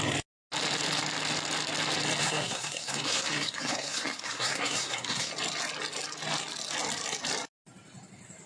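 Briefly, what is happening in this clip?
Electric blender running, churning falsa berries into a pulp.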